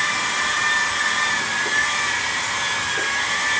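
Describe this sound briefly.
Handheld electric rotary polisher with a Velcro floor-buffing pad scrubbing copper sheet, a steady high whine whose pitch wavers slightly as the pad is pressed and moved. It is buffing the last stains off the copper after chemical brightening.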